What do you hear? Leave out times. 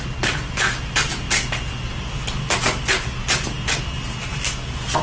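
A deck of tarot cards being shuffled by hand.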